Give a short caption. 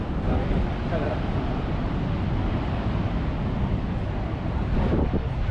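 Steady rushing roar of the falling water of Niagara Falls mixed with wind buffeting the microphone, with passers-by talking faintly.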